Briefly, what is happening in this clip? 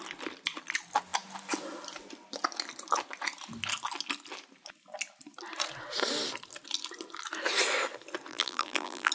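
Close-miked eating of spicy stir-fried glass noodles and seafood: continual wet chewing and lip smacks, with three longer, louder airy slurps.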